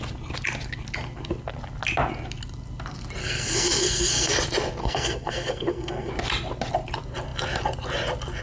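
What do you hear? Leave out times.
Close-miked chewing and crunching of meat, with many sharp wet mouth clicks and crunches.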